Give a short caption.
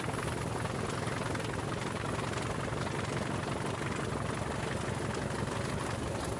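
A pair of Class 20 diesel locomotives running under power.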